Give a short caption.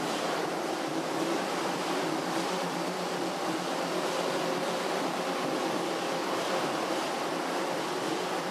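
Taiwan Railway DRC1000 diesel multiple unit departing and rolling slowly past the platform, its diesel engines humming steadily.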